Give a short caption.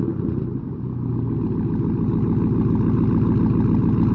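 Straight-piped GMC Sierra pickup exhaust, no muffler but catalytic converters kept, idling warm and pretty loud.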